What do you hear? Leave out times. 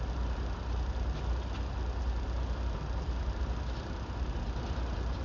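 Semi-truck idling: a steady low rumble heard inside the cab.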